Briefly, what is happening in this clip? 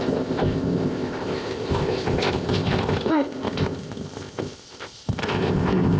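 Handling and water noise aboard a small fishing kayak.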